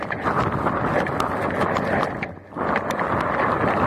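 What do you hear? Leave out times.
Wind and rain rushing over a vehicle-mounted camera's microphone while driving through a severe thunderstorm.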